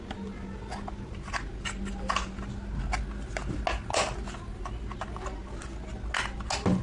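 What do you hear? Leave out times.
Small wooden miniature dollhouse kitchen cabinets being handled: scattered light clicks and knocks as the pieces are gripped, tapped and set down on a table.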